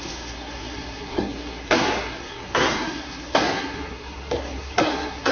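About five sharp knocks on hard plastic, roughly a second apart and starting about one and a half seconds in: hands working a scooter's plastic air filter box loose.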